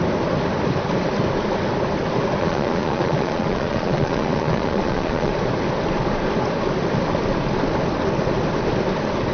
Lithuania, Utena, small waterfall in ice
brook and icy warerfall
24 January 2011, 16:05